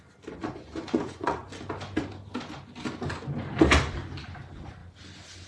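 Someone rummaging through craft supplies: a run of small clicks and knocks as things are handled and moved. There is a louder knock about four seconds in and a short rustling hiss near the end.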